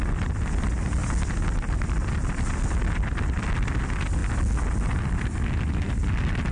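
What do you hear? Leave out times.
Strong wind buffeting the microphone in a loud, steady low rumble, over the rushing hiss of the bow wave and wake foaming along the hull of a Grand Soleil 39 sailing yacht heeled and moving fast.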